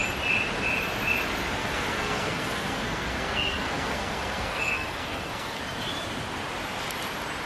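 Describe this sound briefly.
Steady rumble of road traffic on a busy city bridge.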